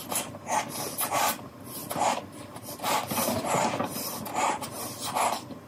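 Someone blowing up a rubber balloon by mouth: a quick run of about a dozen short, breathy puffs and in-breaths as the balloon fills.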